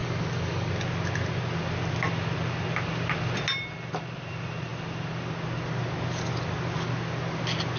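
Metal spoon tapping on eggshell and clinking against a ceramic bowl as half-boiled eggs are cracked open and scooped out: a few sharp clicks, one ringing clink about three and a half seconds in, and another group of clicks near the end, over a steady low hum.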